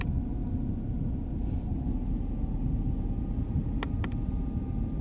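Steady low rumble of a Ford EcoSport's 1.5 L engine idling, heard inside the cabin. Two pairs of short sharp clicks come from the buttons of a handheld OBD scan tool being pressed.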